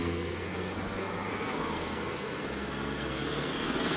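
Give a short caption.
Cars driving slowly past at close range with their engines running.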